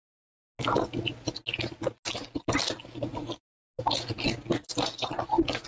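Foil trading-card pack wrappers crinkling and being torn open, with cards slid out of the pack, in three bursts of crackly handling separated by silence.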